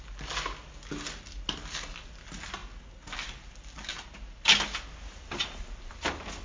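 Footsteps crunching over loose rubble and grit, an irregular series of gritty steps and scuffs, the loudest about four and a half seconds in.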